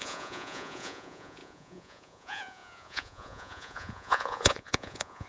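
A few short animal calls, each falling slightly in pitch, one at the start and one near the middle, with a burst of sharp knocks and clatter about four seconds in.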